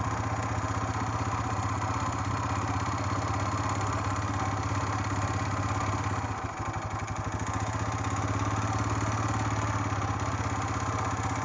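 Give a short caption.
Quad bike's four-stroke engine running at low speed under a light throttle.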